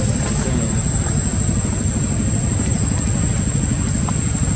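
Steady outdoor background noise: a constant thin high-pitched whine over a low rumble, with no distinct calls or knocks.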